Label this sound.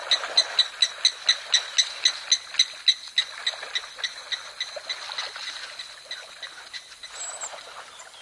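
animal call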